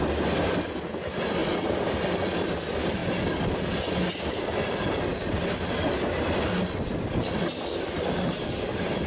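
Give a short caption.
Freight train of new Bessemer and Lake Erie steel ore hopper cars rolling past close by: a steady loud rumble of wheels on rail, with several brief high-pitched wheel squeals scattered through.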